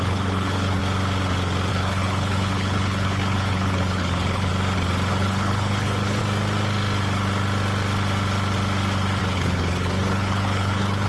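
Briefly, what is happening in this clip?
Kohler XT675 single-cylinder engine on a Toro push mower running steadily just after starting, while its engine speed is being adjusted at the carburetor linkage because the RPM seemed low.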